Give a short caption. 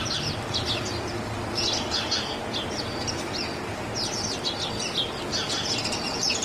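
A flock of small songbirds chirping continuously, many short high chirps overlapping in a steady chatter.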